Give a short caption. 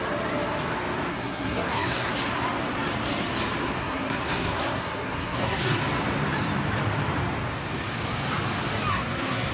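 Indoor amusement-ride din with voices throughout.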